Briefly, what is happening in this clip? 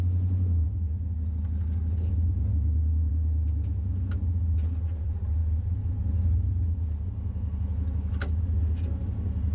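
Off-road vehicle's engine running steadily at low revs while crawling on a rock climb, a deep steady rumble, with a few sharp clicks and knocks along the way.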